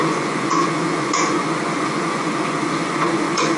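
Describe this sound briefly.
Sharp, separate clinks of a kitchen utensil against a metal pot or bowl.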